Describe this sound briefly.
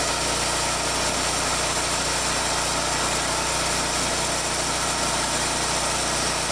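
Portable band sawmill running: its small gasoline engine holds a steady speed while the band blade saws lengthwise through a log.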